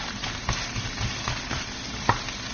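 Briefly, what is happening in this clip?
Eggs sizzling in a non-stick frying pan while a spatula stirs and scrapes them, with scattered sharp taps of the spatula against the pan.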